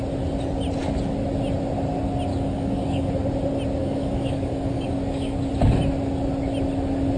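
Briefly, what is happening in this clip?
American robin nestlings begging for food.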